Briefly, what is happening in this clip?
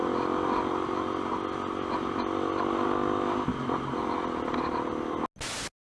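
Sport motorcycle engine heard from the rider's helmet camera.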